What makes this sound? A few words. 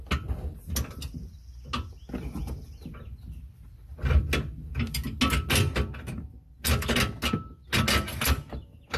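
metal bracket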